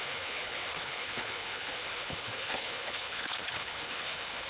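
Pork neck steaks sizzling on a charcoal kettle grill, a steady hiss, with a few light clicks of tongs and spatula against a small frying pan as bacon and onion are spooned onto the meat.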